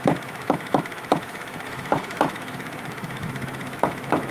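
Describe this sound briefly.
Mallet striking a caulking iron, driving loops of caulking cotton into the garboard seam of a wooden boat's planked hull. Sharp, short knocks, mostly in pairs.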